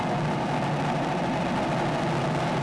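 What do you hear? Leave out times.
Motorcycle engine running steadily at cruising speed, with wind and road noise, picked up by a dash cam mounted on the bike; loud and unchanging.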